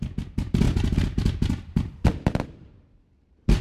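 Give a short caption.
Consumer fireworks going off from a ground-fired battery.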